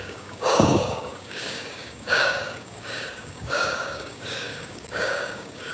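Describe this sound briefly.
A swimmer breathing hard close to the microphone.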